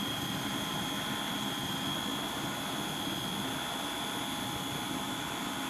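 Braun CombiMax 600 food processor motor running at a steady speed with a high whine, blending the wet ingredients of a cottage cheese dough before any flour is added.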